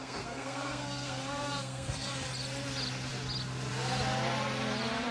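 DJI Mini 3 Pro drone's propellers buzzing, their pitch shifting up and down as the motors change speed, growing louder as the drone comes closer.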